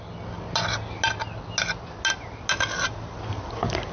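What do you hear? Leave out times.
Ceramic plates clinking as an upturned plate used as a cover is lifted off a plate of food.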